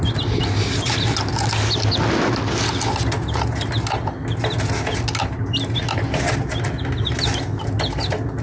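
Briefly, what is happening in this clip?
Young chicks peeping with short, high cheeps while pecking feed from a plastic toy truck's cab, their beaks tapping sharply on the plastic now and then, over a steady low hum.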